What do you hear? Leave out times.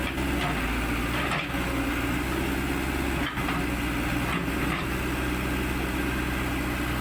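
Cat 424 backhoe loader's diesel engine running steadily while the machine shoves through a pile of cut branches, the wood cracking and clattering in many short snaps.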